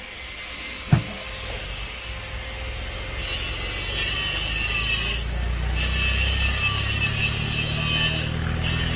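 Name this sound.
engine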